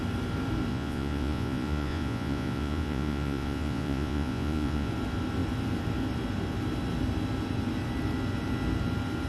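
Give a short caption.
Steady machine hum of a commercial bakery's equipment and ventilation: a dense low drone with several faint steady whining tones over it, unchanging throughout.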